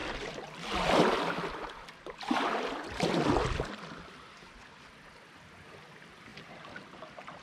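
Kayak paddle strokes splashing through river water, about four swooshing strokes, then it drops to a faint steady water hiss about four seconds in.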